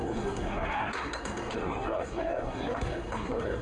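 Candlepin bowling alley: a cluster of sharp knocks and clatter about a second in and a few more around three seconds, ball and pins striking, over a murmur of background voices.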